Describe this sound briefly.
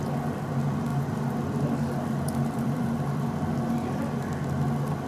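Marinated duck meat and garlic sizzling on a hot tabletop barbecue grill grate: a steady sizzle with scattered crackles and a few louder pops, over a low steady hum.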